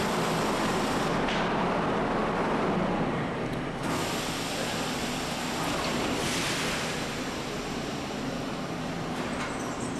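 R32 subway train standing at a station platform: a steady hum and rush of noise from the idling cars, with a burst of hiss about six seconds in as the doors close. The sound grows a little louder near the end.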